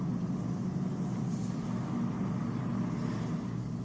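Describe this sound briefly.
Steady low rumbling background ambience.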